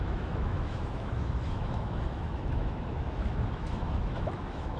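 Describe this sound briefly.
Steady low rumble of wind buffeting the microphone, over the wash of choppy sea waves.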